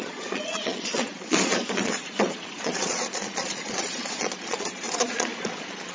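Irregular clicks, taps and rustling as a wiring harness with a plastic connector is handled and pushed up through an opening in a car's roof headliner.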